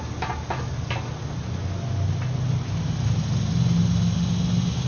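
A steady low engine drone that grows a little louder after the middle, with a few light clicks and scrapes in the first second or so as a cloth bundle is handled over a metal sieve and pan.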